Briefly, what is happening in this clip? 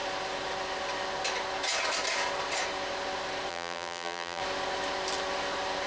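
Slide projector's cooling fan humming steadily.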